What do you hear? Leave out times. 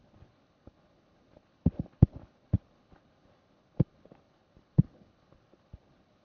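Irregular dull taps and thumps, about a dozen, from fingers tapping and pinching on a phone's touchscreen as it draws and zooms, picked up by the phone's own microphone.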